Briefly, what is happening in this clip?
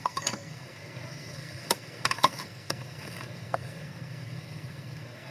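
Plates clinking against each other as they are handled.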